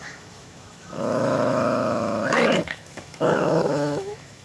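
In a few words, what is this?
dog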